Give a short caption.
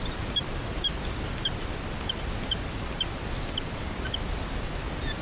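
Newly hatched killdeer chicks peeping.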